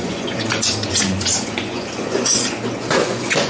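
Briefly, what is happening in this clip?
Mealtime sounds at a dining table.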